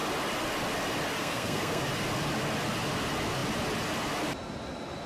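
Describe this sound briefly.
F-35B jet engine and lift fan in a hover: a loud, steady jet noise.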